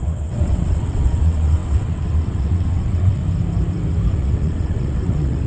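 Night insects chirping in a steady, fast pulsing high trill, over a low steady rumble.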